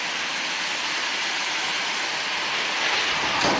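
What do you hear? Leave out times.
2019 Kia Seltos in a full-width frontal crash test: a steady rushing noise as it is pulled down the test track.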